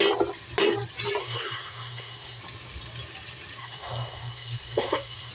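A ladle knocking and scraping as moist chicken and chickpea curry is spooned out of the pot into a serving dish, with the soft wet slop of the food. Two sharp knocks come in the first second and another about five seconds in.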